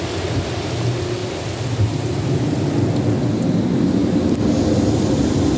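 Tunnel car wash water spraying onto the car and running over the glass, heard from inside the cabin as a steady, rain-like rush with a low rumble. It grows a little louder about halfway through.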